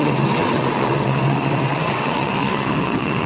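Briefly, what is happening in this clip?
Dassault Mirage 2000's single SNECMA M53 turbofan. First it runs with a steady high whine over a rumble as the jet taxis.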